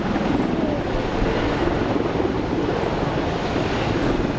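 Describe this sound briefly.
Military rotorcraft flying, a loud, steady rotor and turbine sound.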